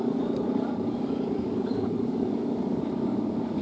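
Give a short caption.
Steady droning hum of Balinese kite hummers (guangan) in the wind, several tones sounding together without a break.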